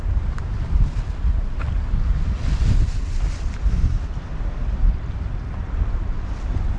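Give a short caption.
Wind buffeting the microphone of a handheld camera, a gusting low rumble that swells and eases, with a few sharp clicks.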